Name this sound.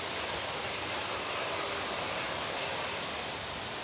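waterfall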